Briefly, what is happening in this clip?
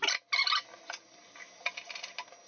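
Chrome shower-valve handle being fitted back onto its valve stem.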